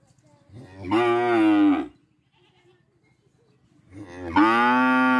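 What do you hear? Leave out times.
Cows mooing.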